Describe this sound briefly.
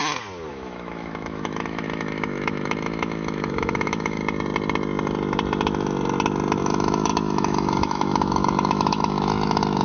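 Two-stroke petrol engine of a 1/5-scale HPI Baja 5T RC truck with a tuned pipe.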